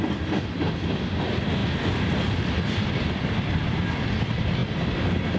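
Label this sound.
freight train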